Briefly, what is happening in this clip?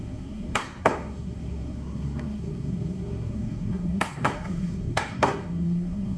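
Three pairs of short, sharp taps or clicks.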